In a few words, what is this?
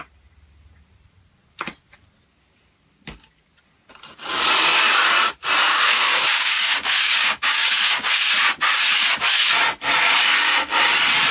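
hand plane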